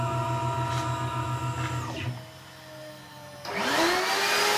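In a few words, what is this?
vacuum cleaner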